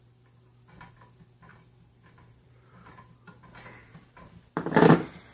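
Ceiling fan rocking and knocking in a loose J-hook and grommet mount as its DC motor struggles on high speed: light scattered clicks and knocks that build up, then a louder clattering clunk near the end.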